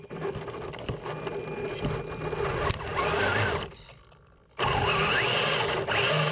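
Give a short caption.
Electric RC truck's motor and drivetrain whining steadily as it drives over rough, grassy ground.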